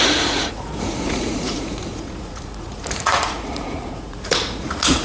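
Hand cutter snipping through irrigation valve wire to leave a clean cut end: a brief rustle of handling at the start, then a few sharp clicks about three, four and a half and five seconds in.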